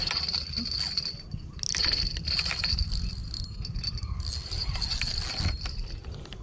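A steady high-pitched insect chorus, dropping out briefly now and then. Scattered light clicks and knocks come from handling a fishing rod and spinning reel, the loudest about two seconds in.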